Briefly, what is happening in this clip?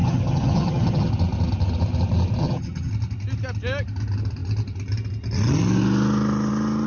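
Turbocharged V8 of a Mustang drag car running at idle with a steady low rumble; later the engine is revved.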